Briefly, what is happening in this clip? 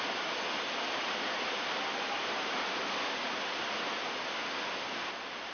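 Steady rush of a waterfall and its whitewater.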